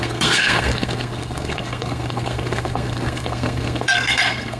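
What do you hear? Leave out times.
A metal spoon scrapes and clinks against a wok while stirring a steaming tomato-and-egg sauce, with a steady low hum underneath.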